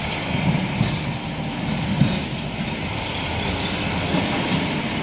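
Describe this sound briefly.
Diesel tractor engines running as tractors haul loaded trolleys past on a dirt road, a steady low rumble with irregular peaks.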